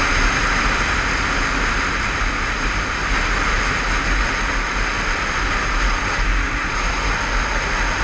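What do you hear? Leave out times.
Steady wind rush over a helmet-mounted camera on a Honda CBF500 motorcycle at road speed, with the engine and tyre noise underneath.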